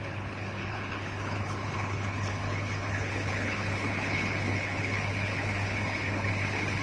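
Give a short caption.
Small electric pressure booster pump running steadily.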